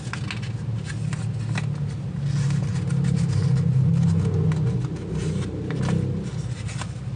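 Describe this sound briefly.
Square origami paper crinkling and crackling as fingers fold and press creases into it, in short scattered rustles.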